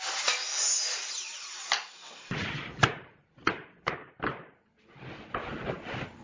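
Long pine boards handled on a wooden workbench: scraping and rubbing of wood on wood, then a quick series of sharp wooden knocks as the boards are set down, the loudest about two and a half seconds in.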